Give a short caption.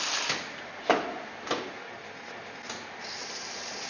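Lego Power Functions M motors whirring through plastic gears while a Lego Technic tracked vehicle drives, its plastic tread links clattering on a tile floor.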